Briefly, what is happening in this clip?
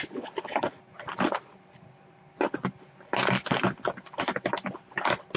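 Handling noise: irregular clicks, taps and rustles as small makeup items, including a lipstick tube, are picked up and handled close to the microphone.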